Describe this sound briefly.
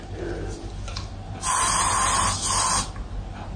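Balea Cherry Glam aerosol hairspray sprayed onto hair.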